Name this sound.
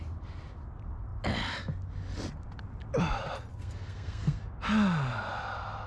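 human breathing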